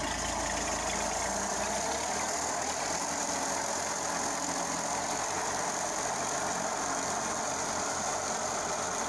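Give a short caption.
Small Holder A55 diesel tractor running steadily at working revs, driving a PTO-powered Röll Compact double rotary mulcher that is cutting grass.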